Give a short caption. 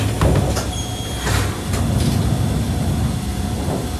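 Sliding passenger door of a Wakayama Electric Railway 'Tama' train car closing.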